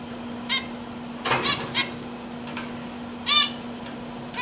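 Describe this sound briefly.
Zebra finches calling: short, nasal, pitched calls at irregular intervals, a few louder than the rest, over a steady low hum.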